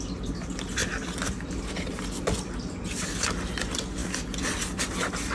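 Paper banknotes and clear plastic binder pockets rustling and crinkling as bills are handled, with a scattering of small sharp clicks.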